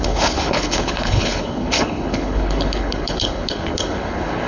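Scattered light taps and clicks at an uneven pace, several of them close together about three seconds in, over a faint steady low hum.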